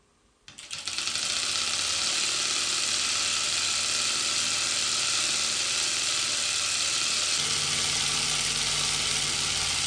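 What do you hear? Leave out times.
A click from a bench power supply's switch.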